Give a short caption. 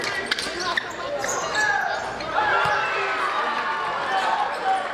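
Basketball game sound in a gym: many voices from the crowd and players chattering and calling out throughout, with a basketball bouncing on the hardwood floor at intervals.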